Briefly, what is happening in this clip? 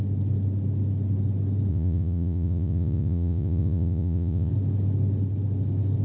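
Steady low drone of an ATR 72-600's turboprop engines and propellers heard inside the passenger cabin, climbing out after takeoff.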